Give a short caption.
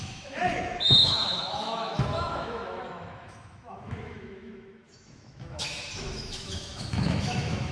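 Basketball game in an echoing gym: a ball bouncing on the hardwood court amid players' shouts.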